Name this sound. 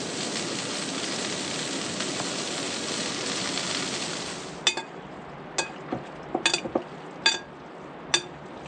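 frying pan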